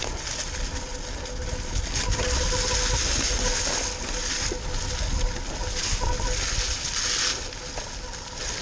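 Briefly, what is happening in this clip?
Tyres of a 2018 Giant Stance 2 mountain bike rolling through deep dry fallen leaves: a continuous crunching and crackling.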